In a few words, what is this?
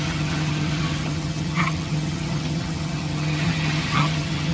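room tone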